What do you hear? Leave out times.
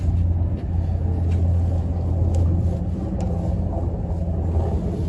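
Steady low mechanical rumble with a faint hum, with a few light clicks as gloved hands handle the front brake caliper.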